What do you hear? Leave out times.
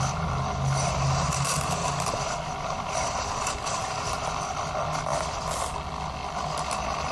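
Small hobby servos of a walking hexapod robot whirring and ticking with each leg movement, their worn-out plastic gears crunching and grinding under load.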